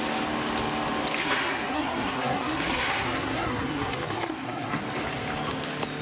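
Fishing kayak's drive running with a steady hum that holds one pitch throughout, over wind noise on the microphone and water.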